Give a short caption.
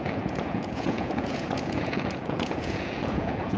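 Many fireworks and firecrackers going off across a city at once.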